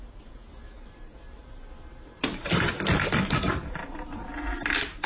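Hammer on a swinging wooden arm of a home-made chain-reaction contraption clattering as it is released and swings, then a couple of sharp knocks as it strikes a laptop keyboard. Near the end, short beeps from the laptop as a call starts.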